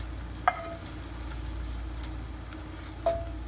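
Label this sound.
pan and utensil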